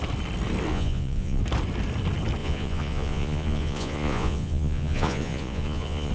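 Mountain bike riding through dirt jumps: steady wind noise on the microphone and knobby tyres rolling on dirt, with a few sharp knocks from the bike.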